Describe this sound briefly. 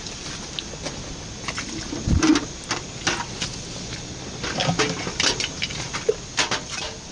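Irregular light clicks and knocks.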